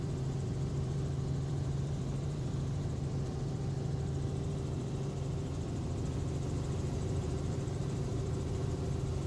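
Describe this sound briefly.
Helicopter engine and rotor noise heard inside the cabin in flight: a loud, steady low drone that holds level throughout.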